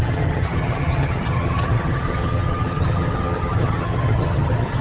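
Steady low rumble of outdoor background noise, with a faint held tone through the middle and a few faint, brief high chirps.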